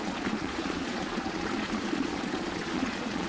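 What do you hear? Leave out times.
Norbury Brook, a small urban stream in a concrete channel, running and gurgling steadily over stones.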